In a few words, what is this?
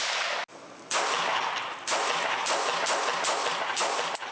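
gunshot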